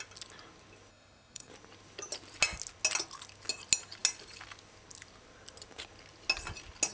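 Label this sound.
fork and plate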